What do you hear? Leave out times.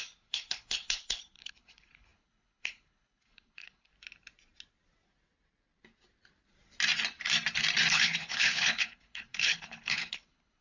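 Small plastic doll figures and their clip-on plastic dresses clattering and clicking against each other and the bowl as they are handled. The sound comes in several bursts of rapid clicking, with quiet stretches between them.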